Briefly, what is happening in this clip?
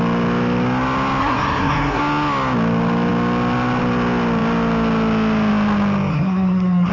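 Motorcycle engine running under load as the bike is ridden hard on a twisty road, its note rising and falling with the throttle and jumping abruptly up or down at each gear change, several times, over a constant rush of noise.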